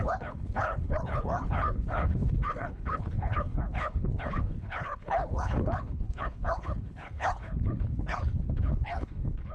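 Dog barking in quick succession, about three or four barks a second, thinning out near the end, over a steady low rumble.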